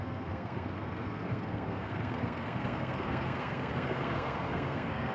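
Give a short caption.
Diesel engines of tractors and lorries running at idle: a steady low engine rumble with street noise around it.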